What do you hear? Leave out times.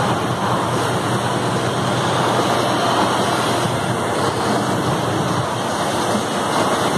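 Air rowing machine's fan flywheel whirring with a steady rushing noise under continuous rowing strokes.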